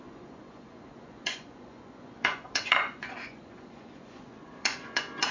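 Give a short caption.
Kitchen knife knocking on a cutting board while cutting garlic: a few separate knocks.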